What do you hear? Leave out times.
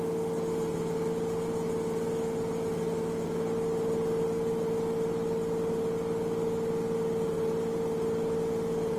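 An engine idling steadily.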